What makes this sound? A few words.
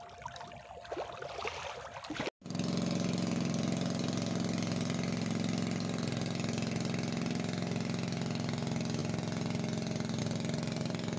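boat motor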